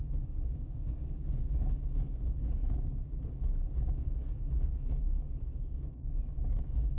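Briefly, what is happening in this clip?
Car driving noise heard from inside the cabin.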